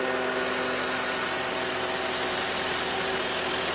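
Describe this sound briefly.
Engines of farm machinery, a truck-mounted hydraulic grapple crane and a tracked manure spreader, running steadily with the revs rising and falling as they work.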